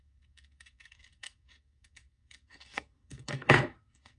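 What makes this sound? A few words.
scissors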